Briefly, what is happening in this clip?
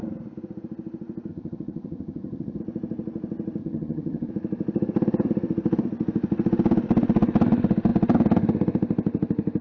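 CFMoto 300SS sport bike's single-cylinder engine, fitted with an aftermarket exhaust, riding past.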